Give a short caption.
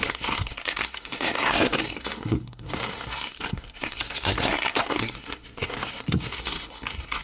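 Foil wrappers of Topps Chrome trading-card packs crinkling and tearing as they are ripped open by hand. The crackling is continuous and irregular.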